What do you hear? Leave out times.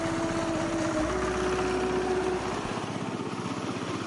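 Power tiller's single-cylinder diesel engine running under load as the tiller is driven over rice straw to thresh paddy, its pitch wavering up and down with the load.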